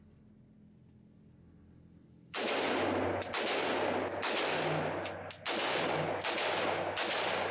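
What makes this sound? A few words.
rifle gunfire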